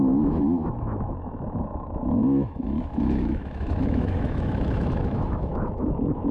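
Off-road motorcycle engine being ridden hard, its revs rising and falling again and again as the throttle is worked.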